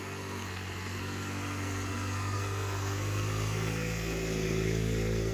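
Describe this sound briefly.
SUV engine towing a loaded kayak trailer as it pulls away and drives past.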